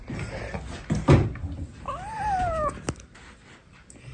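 A kitten meows once, a drawn-out meow that rises and then falls in pitch, about two seconds in. A thump comes about a second before it.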